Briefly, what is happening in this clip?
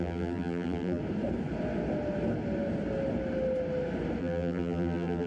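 Sanyo Electric Railway Aboshi Line electric train heard from inside the car, running with a steady rumble of wheels on track.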